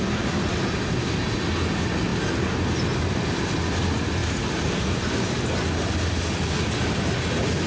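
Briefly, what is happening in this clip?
Freight cars of a mixed train rolling past close by: steady rumble and clatter of steel wheels on the rails.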